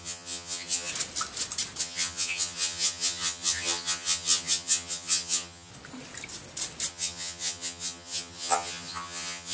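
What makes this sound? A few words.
toothbrush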